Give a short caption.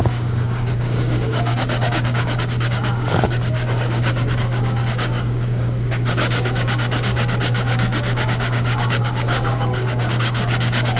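Coloured pencil shading on colouring-book paper: a continuous rubbing scratch of the pencil lead across the page, over a steady low hum.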